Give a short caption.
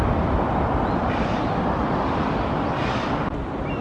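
Steady outdoor noise with wind buffeting the microphone.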